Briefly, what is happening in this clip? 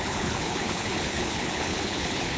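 Steady rushing of water from Jackson Falls, the cascades of Wildcat Brook, with no pitch or rhythm to it.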